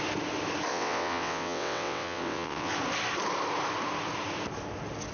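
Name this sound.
tennis ball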